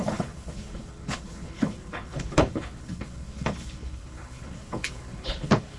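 Irregular knocks and clunks from the crew moving about a sailing yacht's cockpit and handling lines, about seven of them, the loudest about two and a half seconds in. A steady low rumble runs underneath.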